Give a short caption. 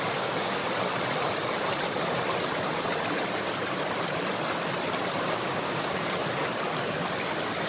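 Shallow rocky river running over small rapids: a steady rush of water.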